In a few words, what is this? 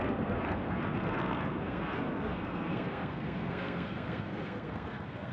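jet airliner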